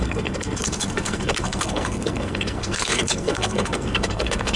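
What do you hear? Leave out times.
Close-miked eating by hand: fingers squishing rice and curry against a steel plate, and wet chewing. Many short, irregular clicks over a faint steady hum.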